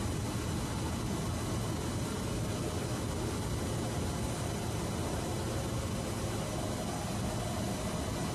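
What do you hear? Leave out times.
A loud, steady, low rumbling drone with a hiss above it: the unexplained 'weirdest sound' recorded coming from the sky.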